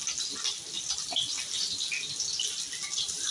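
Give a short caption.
Batter-coated pumpkin-flower fritters sizzling and crackling in hot oil in an iron kadai.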